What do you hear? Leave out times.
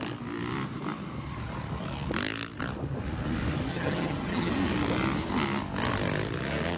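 Several 450-class motocross bikes revving hard and racing past, their engine notes overlapping and rising and falling with the throttle.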